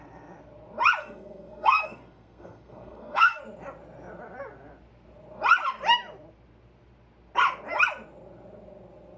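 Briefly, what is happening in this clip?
Two chihuahuas alert-barking at a squirrel outside.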